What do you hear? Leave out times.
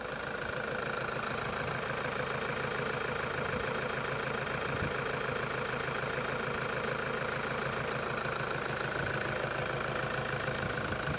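2007 Toyota Hilux's 3.0-litre four-cylinder common-rail turbo-diesel idling steadily with diesel clatter.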